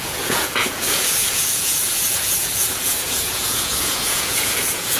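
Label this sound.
cloth rubbing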